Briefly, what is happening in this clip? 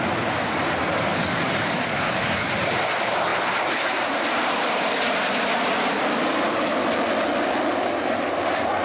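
RAF SEPECAT (BAe) Jaguar GR.1 jets taking off in formation, their twin Adour turbofans at takeoff power giving a loud, steady jet roar.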